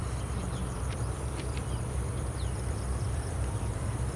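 Outdoor ambience: a steady high insect buzz with several short, falling bird chirps over a steady low rumble.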